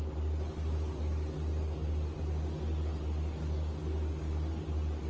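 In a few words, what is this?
boat engine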